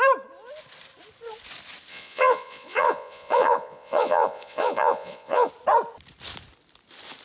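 Mountain Cur squirrel dogs barking treed at the base of a tree, the sign that they have a squirrel up it. There are about a dozen short, sharp barks, often in quick pairs, which stop about five and a half seconds in, followed by leaves rustling underfoot.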